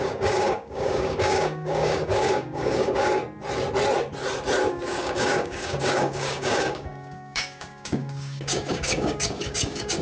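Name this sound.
hand saw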